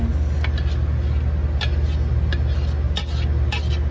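Long metal spoon knocking and scraping against a mixing bowl and the rim of a stainless steel pan as sautéed mushrooms are tipped into cream sauce: about five sharp clicks, over a steady low hum.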